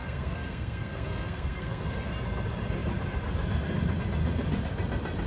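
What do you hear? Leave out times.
Long freight train of covered hopper cars rolling steadily past, its wheels rumbling low on the rails. A thin, steady high tone sits over the rumble.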